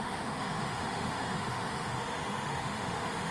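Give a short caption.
New Holland CX 7.90 combine harvester running while harvesting corn: a loud, steady drone of engine and threshing machinery.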